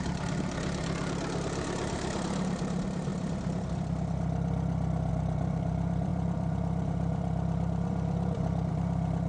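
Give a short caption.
Allis-Chalmers B tractor's four-cylinder engine running steadily as the tractor drives along.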